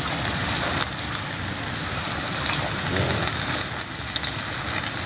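Battered salak (snake fruit) slices deep-frying in a wok of hot oil, a loud, steady sizzle.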